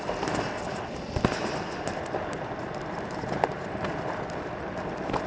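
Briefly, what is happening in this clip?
Golf cart tyres rolling over a gravel road.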